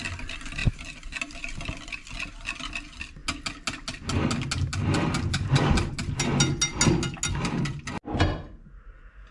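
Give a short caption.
Dough ingredients being mixed in a bowl: a continuous scraping noise.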